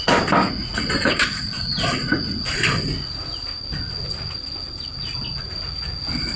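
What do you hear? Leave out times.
Rural outdoor ambience with a steady high-pitched insect drone and occasional bird calls.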